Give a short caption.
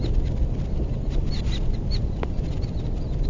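Footsteps and the rustle of weeds as a person walks along a grassy ditch bank and crouches, over a steady low rumble.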